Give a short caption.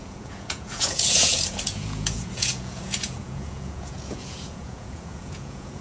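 Clinks and clatter of tools and hardware during an entry door installation.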